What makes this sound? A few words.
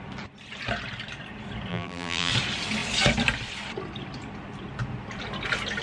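water tap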